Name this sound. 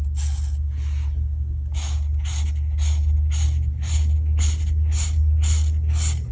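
marker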